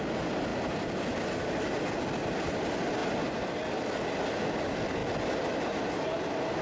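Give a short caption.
Freight train of ore hopper cars rolling past, the steel wheels rattling steadily on the rails.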